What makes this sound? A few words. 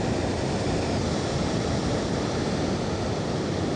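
ocean surf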